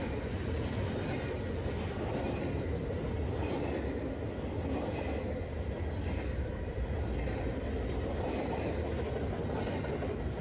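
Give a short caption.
Double-stack intermodal freight cars rolling past at close range: a steady rumble of steel wheels on the rails.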